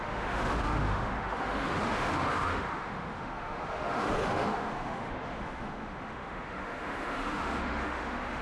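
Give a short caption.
Road traffic.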